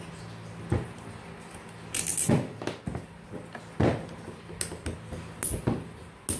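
A screwdriver and small metal parts knocking and clinking against an electric fan motor's metal housing as it is taken apart: about seven sharp, irregularly spaced knocks, several with a bright metallic ring.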